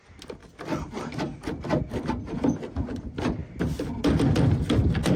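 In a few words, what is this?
thumps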